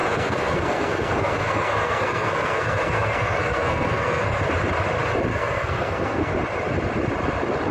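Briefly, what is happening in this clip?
Airbus A340-200's four CFM56 turbofan engines running at taxi power, a steady jet roar that grows fainter as the aircraft taxis away.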